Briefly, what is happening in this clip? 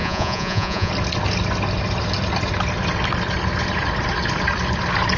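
Hang-on-back aquarium filter's waterfall outflow splashing steadily into shallow tank water, churning up foam and bubbles.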